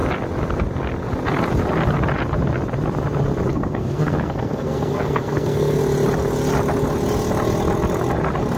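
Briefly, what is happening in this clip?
Motorcycle engine running on the move, its pitch drifting up and down with speed.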